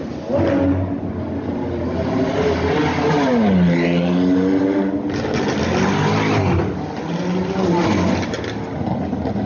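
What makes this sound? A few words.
sports car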